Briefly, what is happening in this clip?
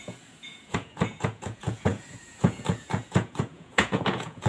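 Kitchen knife chopping garlic on a plastic cutting board.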